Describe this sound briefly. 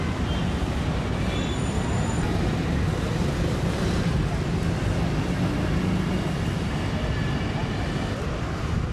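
Steady city street ambience.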